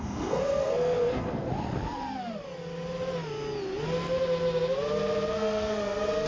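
FPV racing quadcopter's four Emax RS2306 2400kv brushless motors spinning Dalprop Cyclone 5-inch tri-blade propellers, picked up by the onboard action camera: a whine that rises and falls with throttle. It climbs sharply about half a second in, dips briefly near the middle, then holds, with a rush of wind over the microphone at the start.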